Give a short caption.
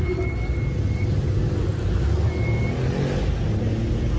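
A classic rally car's engine running at low speed as it rolls past close by, with people talking around it.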